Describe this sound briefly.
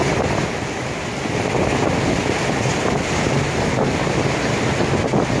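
Wind buffeting the microphone over the rush of water churned up by a passenger ferry under way.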